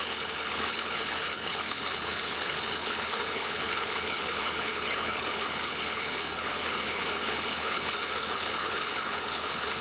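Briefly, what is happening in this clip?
Kaishan KL511 top-hammer drilling rig drilling into rock: its Montabert HC170 hydraulic rock drill hammering steadily with the rig's engine running underneath.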